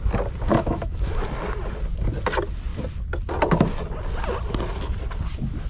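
Water lapping and slapping against the hull of a small boat drifting at sea, in irregular splashes over a steady low rumble of wind on the microphone.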